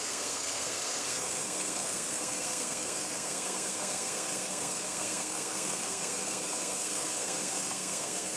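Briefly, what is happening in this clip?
Kearney & Trecker (K&T) milling machine with a vertical head running a roughing end mill through the steel of a railroad rail. A loud, steady cutting noise with the hum of the mill's drive under it and a high hiss over it.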